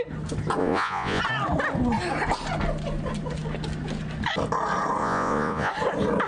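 Small dachshund growling and snarling continuously, with a few sharp barks, while guarding a large bone.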